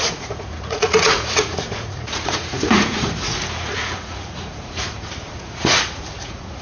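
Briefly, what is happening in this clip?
Stiff cardboard being handled and fitted over a motorcycle's seat frame: irregular rustles, scrapes and light knocks.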